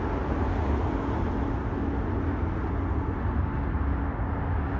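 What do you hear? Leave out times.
Rolls-Royce Trent XWB engines of an Airbus A350-900 running at taxi power: a steady low rumble with faint steady whining tones.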